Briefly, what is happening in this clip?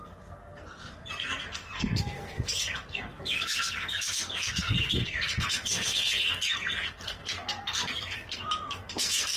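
A flock of budgerigars chirping and chattering in quick, overlapping calls.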